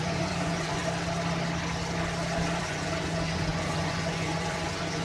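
A steady low machine hum over an even background hiss, unchanging throughout.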